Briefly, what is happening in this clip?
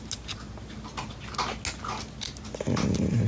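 Sealed foil booster-pack wrapper crinkling and crackling in the fingers as it is worked at to tear open by hand: a few scattered sharp crackles.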